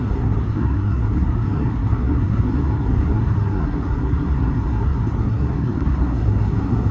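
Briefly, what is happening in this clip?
Steady cabin rumble inside a Boeing 737 MAX 8 on approach: airflow and CFM LEAP-1B turbofan engine noise heard from a window seat over the wing.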